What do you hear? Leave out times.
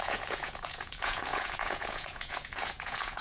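Foil wrapper of a 2020-21 O-Pee-Chee Platinum hockey card pack crinkling and crackling in the hands as it is torn open.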